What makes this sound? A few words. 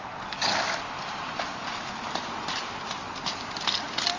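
horse hooves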